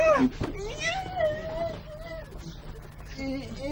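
A high, cat-like wailing cry: a short rising-and-falling call, then one long wavering note lasting about two seconds, and a faint short whimper near the end.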